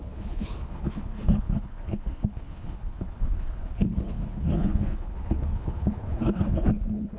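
Footsteps and handheld-camera handling noise inside an RV: a low rumble with irregular thumps and clicks as the person moves through the trailer.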